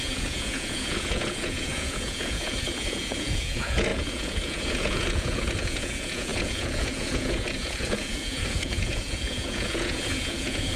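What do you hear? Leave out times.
Mountain bike riding fast down a dusty dirt singletrack: knobby tyres rolling over the dirt and the bike rattling over the bumps, with a steady rumble of wind on the handlebar-mounted microphone.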